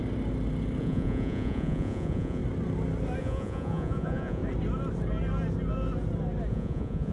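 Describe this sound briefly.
Crowd of people chatting around the walker, individual voices rising out of the babble now and then, over a steady low mechanical hum.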